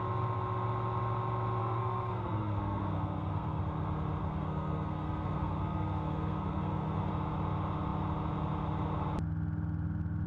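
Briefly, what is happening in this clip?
Xenon gyroplane's engine and pusher propeller droning steadily, heard from inside the enclosed cabin.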